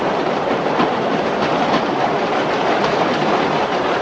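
Subway car running on the rails: a steady rumbling rattle with occasional wheel clacks.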